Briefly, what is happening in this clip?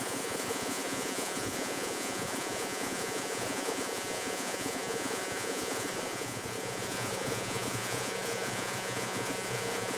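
A 17.5-foot Arima Sea Chaser boat's motor running under way at speed, mixed with a steady rush of wind and water.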